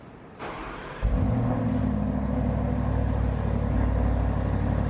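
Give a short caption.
Audi SQ7 TFSI's twin-turbo 4.0-litre V8 starting through its stock exhaust.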